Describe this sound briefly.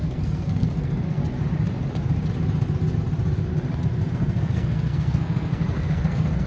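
A small engine running steadily at idle, a constant low hum.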